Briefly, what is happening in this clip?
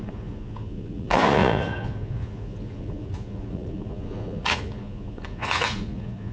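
Shotgun shots fired outdoors at targets.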